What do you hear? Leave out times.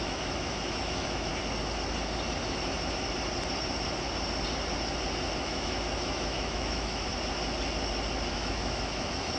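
Steady heavy-machinery din from a BEML 205-tonne mining dump truck's diesel engine running while a rope shovel loads coal into its body, with a deep, continuous low rumble.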